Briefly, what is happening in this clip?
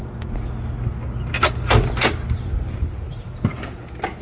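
A back door being opened and shut.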